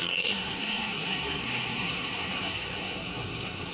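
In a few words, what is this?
ATV engine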